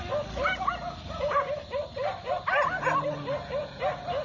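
Dogs barking and yapping rapidly, several short yaps a second without a break, with a few louder yaps about two and a half to three seconds in.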